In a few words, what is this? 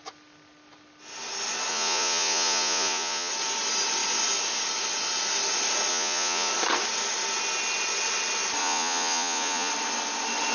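table saw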